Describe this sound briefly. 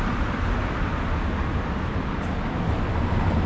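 City street traffic: motor vehicles running and passing.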